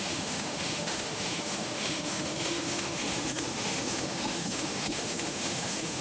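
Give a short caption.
Heidelberg Speedmaster SM 74 five-colour sheetfed offset press running: a steady, dense mechanical whir with air hiss and a fast, fine clatter.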